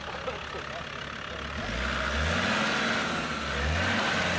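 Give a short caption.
Land Rover Discovery Series II engine revving hard as the 4x4 drives past close by off-road.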